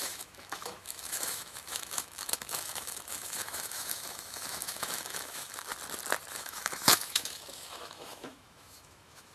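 Plastic packaging bag crinkling and rustling as it is handled and opened, a dense run of small crackles with a sharper crackle about six and a half seconds in. The crinkling stops about eight and a half seconds in.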